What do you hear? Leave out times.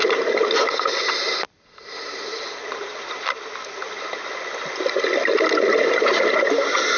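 Scuba diver breathing through a regulator underwater.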